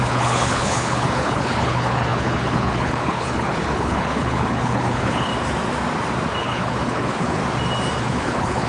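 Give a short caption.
Sydney Trains Waratah A-set electric train standing at the platform, its equipment humming steadily.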